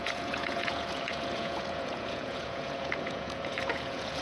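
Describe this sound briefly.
Small waves lapping against a stony lakeshore.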